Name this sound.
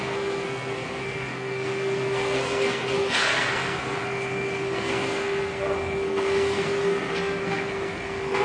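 hum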